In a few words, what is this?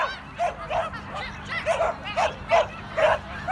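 dog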